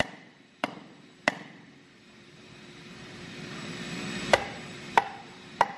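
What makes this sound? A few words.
hammer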